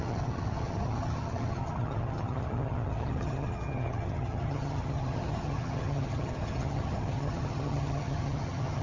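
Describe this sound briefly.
Scania Omnidekka double-decker bus's DC9 five-cylinder diesel and ZF automatic gearbox under way, heard from the upper deck: a steady low drone with road noise.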